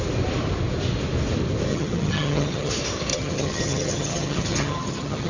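Front-loading garbage truck's diesel engine running as the truck drives slowly in, a heavy low rumble with rattling. A burst of hiss comes about two and a half seconds in, and a thin high steady tone starts near the end.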